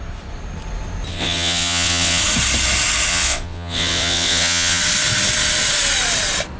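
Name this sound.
cordless drill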